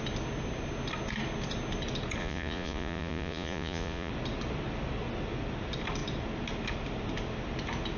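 Irregular, scattered clicks of a computer keyboard and mouse, the loudest just under one and a half seconds in, over a steady low hiss.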